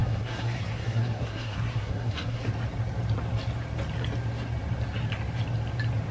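Eating sounds at a meal table: scattered light clicks of a spoon against plates and wet mouth sounds, over a steady low hum.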